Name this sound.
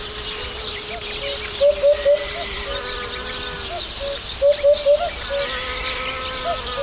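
insect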